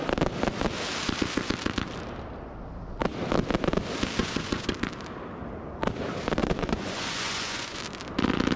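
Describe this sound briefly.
Pyroworx 'Rapture' 80-shot, 25 mm firework barrage cake firing.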